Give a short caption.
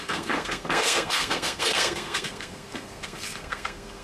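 Palette knife scraping and tapping as oil paint is worked.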